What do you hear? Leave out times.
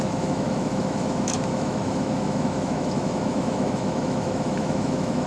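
Steady engine and tyre drone inside a truck's cab cruising at highway speed.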